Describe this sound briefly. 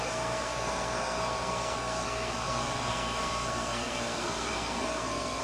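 R-22 heat pump outdoor unit running steadily in heat mode, its compressor humming with the outdoor fan motor stopped by a mild weather switch. The fan is cycled off to lower the high head pressure caused by a mismatched coil.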